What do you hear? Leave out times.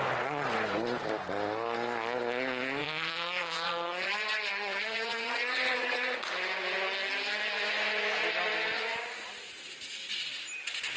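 Rally car engine at high revs on a snow stage, passing close.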